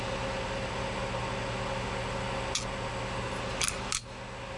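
Sig Spectre Comp pistol with an Apex flat trigger being dry-fired and reset by hand: three short sharp clicks, one alone and then a quick pair, the last the loudest.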